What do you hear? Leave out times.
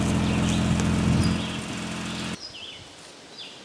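Jeep's engine idling steadily.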